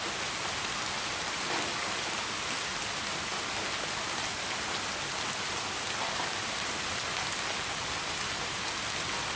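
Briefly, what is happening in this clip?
Steady rain pattering on window glass: an even hiss with many small drop taps scattered through it.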